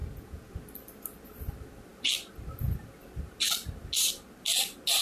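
Small spray bottle spritzing mist in five short hisses, the last four about half a second apart, with soft low bumps of hands handling the hair.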